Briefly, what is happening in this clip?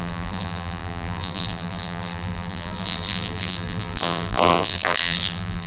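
Small parts of a dismantled TV antenna booster being handled: a few light clicks.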